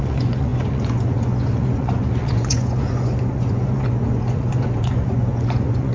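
A person chewing a mouthful of beef stew and rice, with a few faint mouth and spoon clicks, over a steady low hum.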